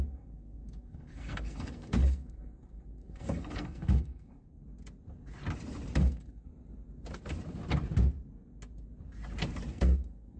Sound effects > Objects / House appliances
Refrigerator drawers sliding open and closed.